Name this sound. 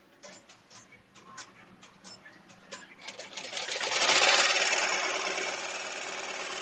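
embroidery machine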